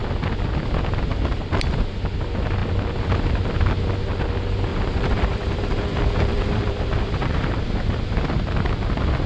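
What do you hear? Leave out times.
Heavy wind noise buffeting a motorcycle-mounted microphone at road speed, with the motorcycle's engine humming steadily underneath.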